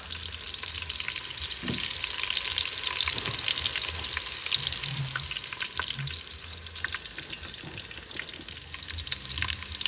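Chopped onions frying in hot oil in a stainless steel pot, a steady crackling sizzle as they turn brown.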